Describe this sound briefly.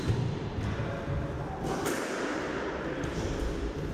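Squash rally: the ball struck by rackets and smacking off the walls and floor in an irregular series of sharp knocks, echoing in the enclosed court. Short high squeaks of sneakers on the wooden floor come between the hits.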